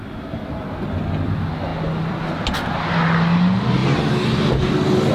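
An engine runs nearby, a steady low drone that grows louder, with a higher tone joining about four seconds in and a few light clicks.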